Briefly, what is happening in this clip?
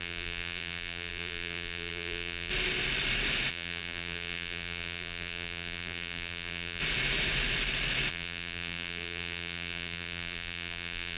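Steady rush of airflow over a wing-mounted camera in flight, with a steady low hum underneath.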